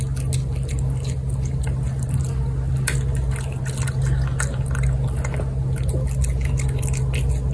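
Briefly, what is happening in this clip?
A cat chewing wet cat food close up, many small wet clicks of its jaws and teeth, over a steady low hum.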